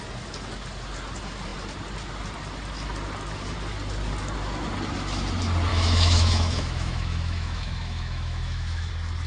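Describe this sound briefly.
Gusty wind rumbling on the microphone over the hiss of a rain shower.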